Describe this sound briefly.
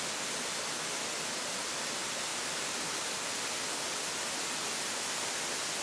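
Small waterfall pouring over boulders into a plunge pool: a loud, steady rush of falling water.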